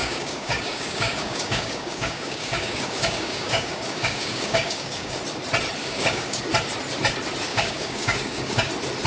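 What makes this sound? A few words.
gas engine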